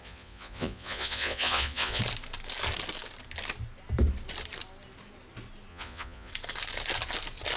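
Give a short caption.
Foil trading-card pack wrappers being torn open and crinkled in several bursts, with a few sharp knocks.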